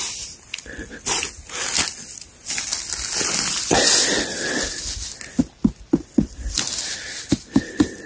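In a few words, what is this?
mushroom tapping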